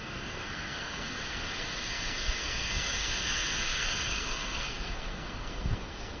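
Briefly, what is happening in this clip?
Zip line trolley running along the steel cable as a rider comes in: a hiss that swells.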